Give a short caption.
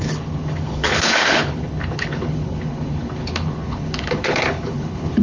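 Hand work in a truck's engine bay.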